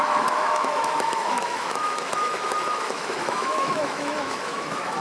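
Audience applauding, with high-pitched voices calling out over a haze of scattered claps.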